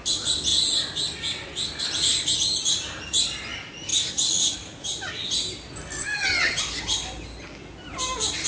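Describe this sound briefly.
Parrots calling: spells of rapid, high, scratchy chatter that come and go, with several short calls that fall steeply in pitch.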